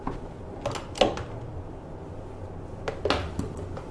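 A few short metallic clicks and clinks of a socket and torque wrench being worked on the bottom bolt of the rear shock, the clearest about a second in and about three seconds in.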